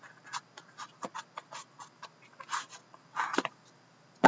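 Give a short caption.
Handling of a trading-card box and its card pack: a run of small irregular taps, clicks and rustles as the pack is worked out of the box.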